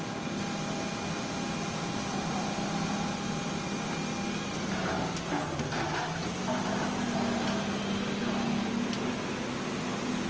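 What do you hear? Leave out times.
Auger piling rig drilling: its engine and hydraulic rotary drive run with a steady hum and a higher whine that shifts pitch a few times.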